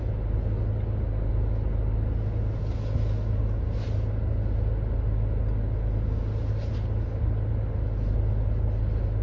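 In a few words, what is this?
car engine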